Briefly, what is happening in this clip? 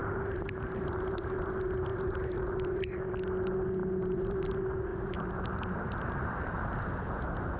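Sport motorcycle riding in heavy rain, its engine note holding steady under loud wind rush on the helmet-mounted microphone.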